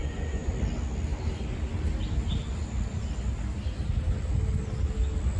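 Outdoor ambience: a steady low rumble on the microphone, with faint scattered bird chirps over it.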